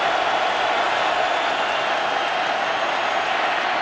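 Football stadium crowd noise: a steady, even roar of many voices with no breaks.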